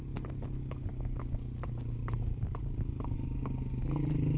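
A horse's hooves clopping on a paved road at a walk, a few sharp clicks a second, over the steady hum of a vehicle engine that grows louder near the end.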